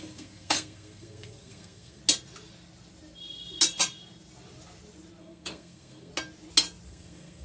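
A metal spatula clinks and knocks against a stainless steel pan of stuffed pointed gourds in gravy. There are about eight sharp, irregularly spaced hits over a steady low hum.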